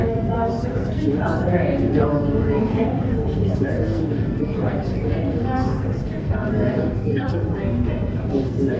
neoscenes: miners memorial in airport lounge